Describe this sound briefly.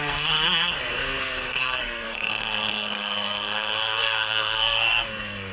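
Racing kart engine heard from the driver's seat, its pitch climbing steadily along the straights and dropping sharply each time the throttle is lifted for a corner, several times over.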